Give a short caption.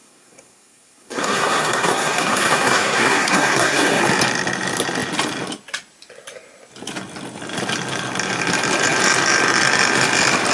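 Model railway locomotive's electric motor whirring as it runs along the track, with the rattle of wheels on the rails, in three runs.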